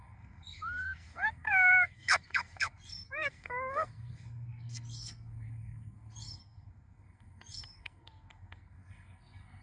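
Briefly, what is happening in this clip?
Indian ringneck parakeet calling.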